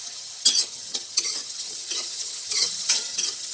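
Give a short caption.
Chopped onions sizzling in oil and butter in a steel kadhai, frying toward golden brown, while a metal spatula scrapes and clicks against the pan as they are stirred.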